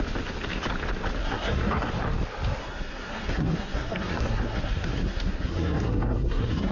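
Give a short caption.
Mountain bike being ridden fast down a woodland trail: wind buffeting the microphone over the rumble of tyres on leaf-covered dirt, with frequent knocks and rattles as the bike goes over bumps.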